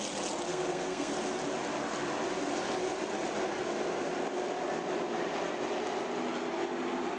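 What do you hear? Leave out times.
A pack of stock car V8 engines racing, loud and continuous, several engine notes rising and falling over one another as the cars brake and accelerate around the track.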